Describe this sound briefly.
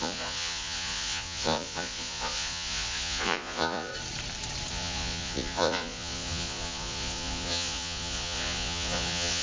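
Cabbage and other vegetables sizzling as they are stir-fried in a wok over a gas burner, with the metal ladle repeatedly scraping and knocking against the wok.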